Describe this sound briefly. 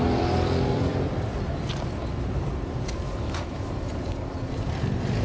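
Street traffic.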